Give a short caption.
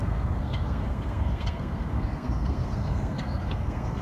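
Outdoor ambience: a steady low rumble with short bird calls scattered over it.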